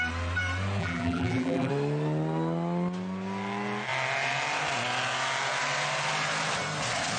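Opel Adam rally car engine pulling hard out of a hairpin, its pitch rising steadily as it accelerates through one gear. About four seconds in, this gives way to a second rally car's engine heard farther off and noisier, a Peugeot 208, running toward the corner.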